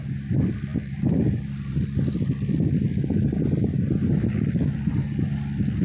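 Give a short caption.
Aeronca Champ light plane's small flat-four engine and propeller at full throttle on the takeoff run.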